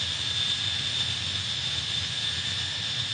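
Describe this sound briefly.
F-35's F135 jet engine running steadily on a test stand: an even rush of noise with a steady high whine over a low rumble.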